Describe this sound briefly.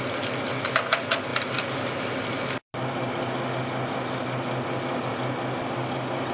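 Rescue lifeboat's engine running steadily, a constant low hum.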